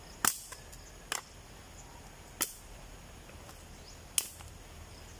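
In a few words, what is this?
wood chopping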